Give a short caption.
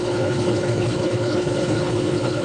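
Small lathe running at a steady speed, its motor giving a constant whine and hum while it spins a resin pen blank.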